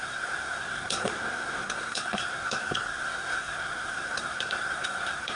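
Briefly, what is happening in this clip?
Keys on an Elektronika MK-161 programmable calculator keypad being pressed one at a time.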